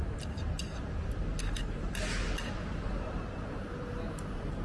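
Light clicks and clinks of chopsticks against a ceramic plate, several times, over a steady low rumble of traffic, with a brief rush of hiss about two seconds in.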